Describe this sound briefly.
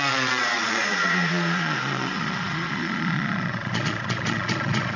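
Yamaha RXZ 135's single-cylinder two-stroke engine running at high revs.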